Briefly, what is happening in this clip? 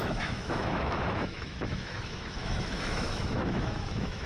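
Mountain bike descending fast on a dirt trail: wind rumbling on the GoPro's microphone, with tyre noise and short rattles and knocks from the bike over bumps.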